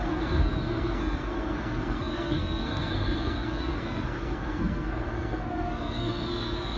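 Seoul Subway Line 5 train heard from inside the car: a steady running rumble and hum, with faint high wheel squeals coming and going. A sharp click comes near the end.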